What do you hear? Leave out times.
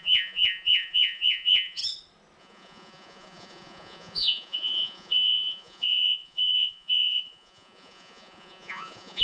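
Red-billed leiothrix (Pekin robin, the 'Chinese nightingale' cage bird) singing.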